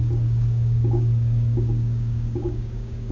Fermentation airplaintation 09/07/2020
Air gaps releasing an air during fermentation process of apple cider making